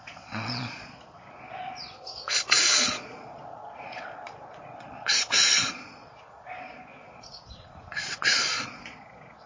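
Birds chirping faintly in the background, broken three times, about three seconds apart, by a short loud hiss.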